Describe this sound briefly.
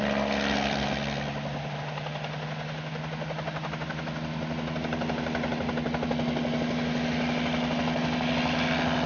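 Bell 47 piston-engined helicopter flying low crop-spraying passes, engine and rotor running steadily.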